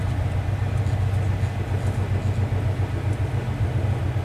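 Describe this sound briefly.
Running noise of a moving passenger train heard from inside a couchette car: a steady rumble of wheels on rails.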